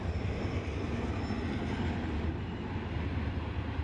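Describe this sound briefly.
Coal hopper cars of a freight train rolling past, a steady, loud rumble of steel wheels on the rails with close-set clatter over the joints.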